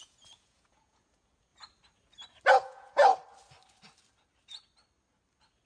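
Hunting dog barking twice in quick succession, about two and a half seconds in, while holding a jaguar treed above it. Faint high chirps and small clicks are heard around the barks.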